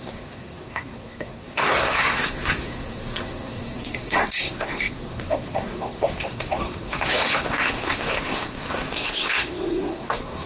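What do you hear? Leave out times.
Dry branches of firewood being snapped by hand and dropped onto a pile of sticks.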